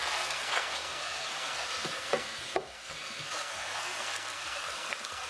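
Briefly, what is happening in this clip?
Chicken and shredded vegetables sizzling steadily in hot oil in a pot as they are stirred with a wooden spoon.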